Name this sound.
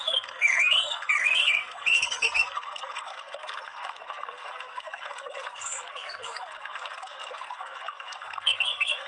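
thrush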